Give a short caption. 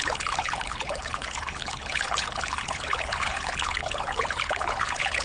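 A small mountain stream trickling and splashing over a rock step into a shallow pool: a steady babble of running water with quick, irregular splashes.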